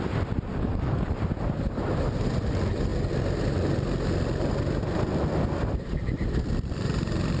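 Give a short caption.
Go-kart engine running under throttle, its pitch rising and falling as the revs change, with wind buffeting the camera microphone.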